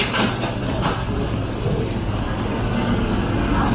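Busy restaurant room noise: a steady low hum with a few brief clatters in the first second or so.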